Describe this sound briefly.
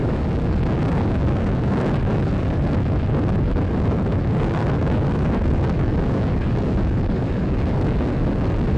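Motorcycle riding at road speed: a loud, steady rush of wind buffeting the microphone over the engine's running drone.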